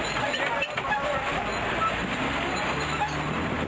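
Engine and road noise of a vehicle driving along a rough street, heard from inside it, with a low engine hum that grows clearer about halfway through.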